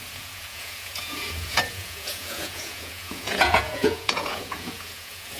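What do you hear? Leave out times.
Onions, green chillies and red chilli powder sizzling in oil in a nonstick kadai, stirred with a steel spatula that scrapes and knocks against the pan in irregular sharp clicks.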